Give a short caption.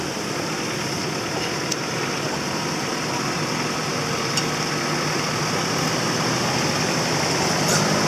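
An off-road 4x4's engine running steadily at low revs, growing gradually louder.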